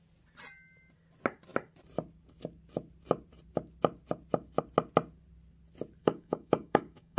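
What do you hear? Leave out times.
Knife chopping vegetables on a wooden cutting board.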